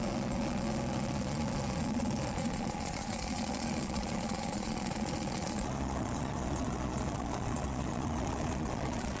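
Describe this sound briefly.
Twin-turbocharged pro mod drag-racing engine idling steadily while it is warmed up to temperature.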